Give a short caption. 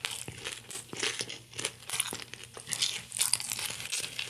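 Crunching and chewing of honey-glazed fried chicken: a dense, continuous run of crisp crackles as the fried skin is bitten and chewed.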